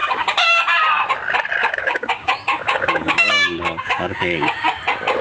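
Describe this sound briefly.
Chickens clucking in many short, repeated calls, with a few longer drawn-out calls among them.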